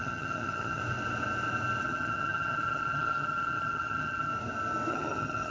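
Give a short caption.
CNC automatic lathe running while turning small screws under flood coolant: a steady high whine with a fainter, higher tone above it, over the hiss and splash of coolant.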